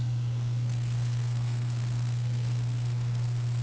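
A loud, steady low hum, unchanging and with nothing else standing out over it.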